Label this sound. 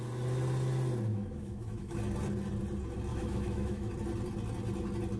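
car engine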